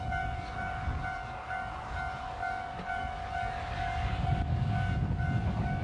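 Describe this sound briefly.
Two-car KiHa 40 diesel railcar set approaching and passing.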